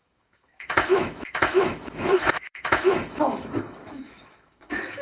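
A person shouting in a string of short, loud cries starting about a second in, without clear words.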